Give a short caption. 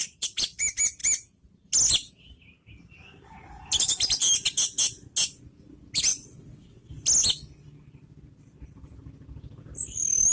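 Orange-headed thrush (anis merah) singing in bursts.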